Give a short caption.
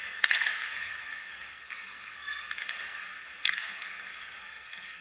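Hockey skates scraping on rink ice.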